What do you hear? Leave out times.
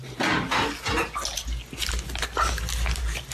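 Children chewing and biting into food close to the microphone: irregular mouth clicks and chewing noises with no steady rhythm.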